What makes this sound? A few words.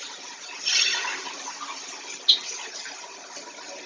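sizzling batter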